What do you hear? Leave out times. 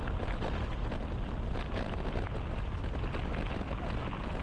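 Steady wind noise on the microphone of a moving bicycle, heavy in the low end, with faint ticks and knocks from the wheels over the trail surface.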